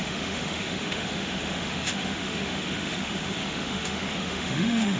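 Steady low hum of a car idling with its air conditioning running, heard inside the cabin, with a few faint clicks from chewing. Near the end comes a short hummed "mmm" from the eater, rising then falling in pitch.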